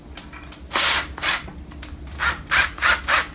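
Parkside cordless drill run in short trigger bursts, twisting copper wires hooked between a bench vise and the drill: one longer burst, then about five quick ones.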